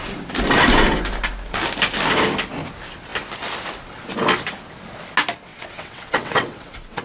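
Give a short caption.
Insulation batts being handled and pushed between wooden roof rafters: rustling and scraping with scattered sharp knocks and clicks.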